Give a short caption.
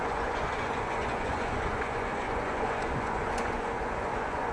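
Steady rush of a bicycle being ridden fast, heard from a chest-mounted camera: wind on the microphone and tyre noise on the smooth path.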